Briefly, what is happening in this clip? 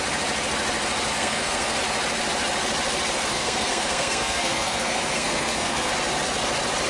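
Sawmill band saw cutting lengthwise through a dry, long-felled log: a steady, loud noise of the blade running through the wood, with the mill's motor running underneath.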